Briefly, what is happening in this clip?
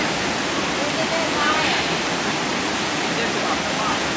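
A three-tiered waterfall and the rapids below it, a steady loud rush of falling water.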